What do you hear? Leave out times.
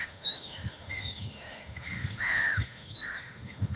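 Birds calling throughout: crows cawing among quick series of high chirps and short trills from smaller birds.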